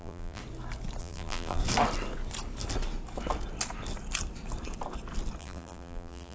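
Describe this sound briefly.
Close-up chewing and biting of sushi rolls, with many small wet mouth clicks.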